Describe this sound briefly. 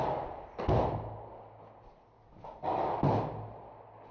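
Gunfire in urban combat: several sharp shots, each with a long echoing tail.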